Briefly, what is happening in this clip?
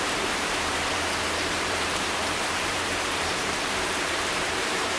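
Steady rain falling on tree foliage, an even hiss that does not let up.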